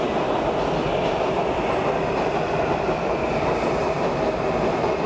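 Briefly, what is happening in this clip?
Washington Metro (WMATA) railcars running on the elevated track.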